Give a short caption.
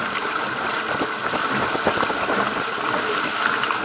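Water rushing and splashing along the hull of a Pacer sailing dinghy driving through choppy water, a steady hiss of spray and wash.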